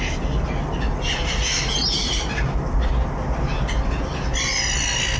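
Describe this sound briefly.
Gulls calling.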